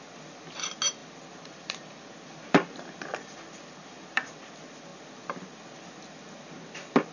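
Handling of a glass jar with a plastic screw lid: the lid clicks as it is twisted off, and the jar knocks on the table, along with light taps of glass and cutlery. Short separate clicks and knocks, the sharpest about two and a half seconds in and near the end.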